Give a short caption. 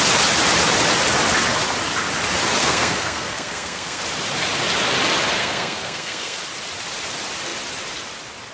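Steady hiss of rain, easing and swelling a little.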